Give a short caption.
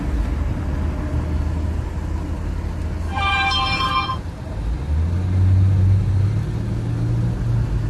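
Car cabin rumble from the engine and road noise while driving.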